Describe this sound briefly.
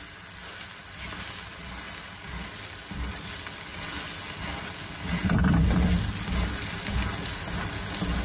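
Oiled flatbread batter sizzling on a hot flat iron griddle just after being turned over, the oiled side now frying against the pan.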